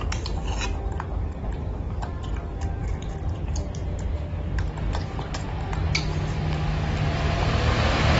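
A baby macaque being spoon-fed porridge: scattered small clicks and smacks from its mouth and the spoon, over a steady low hum. A hiss swells over the last few seconds.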